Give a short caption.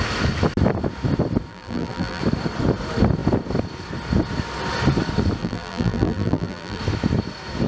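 Fire engine running with a steady engine note.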